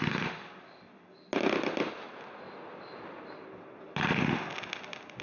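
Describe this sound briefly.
Jorge Fireworks Brocade Mine 49-shot barrage cake firing.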